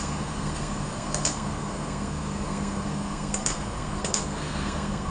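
A few scattered clicks of a computer mouse, several in quick pairs, over a faint steady hum.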